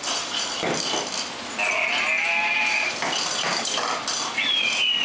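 Babble Ball talking dog toy sounding a sheep's bleat through its small speaker, twice, each call drawn out and wavering. Sharp knocks as the hard plastic ball hits the floor, one about a second in.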